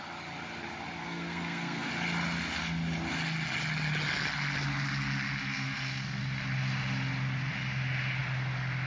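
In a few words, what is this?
aircraft engine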